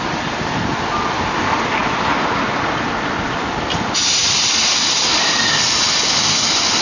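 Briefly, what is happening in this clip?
Fukui Railway 770-series articulated tram rolling slowly into a street-running stop, its running gear rumbling on the rails.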